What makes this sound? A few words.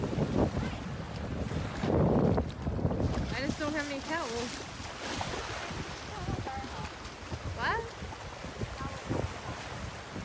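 ocean surf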